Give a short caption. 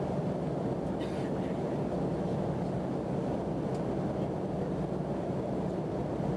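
Steady engine and airflow noise inside an airliner cabin in flight: a constant rush with a low hum and no change in level. A few faint clicks sound over it.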